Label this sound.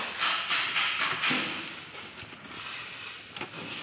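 footsteps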